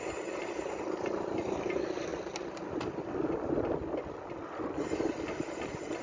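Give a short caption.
Wind rushing over a camera microphone on a moving bicycle, mixed with tyre noise on the paved road.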